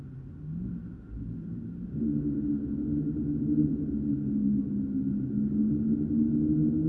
gorod Vorkuta, République des Komis, Russie - howling wind
Mid-side stereo recording of an howling polar wind in Vorkuta.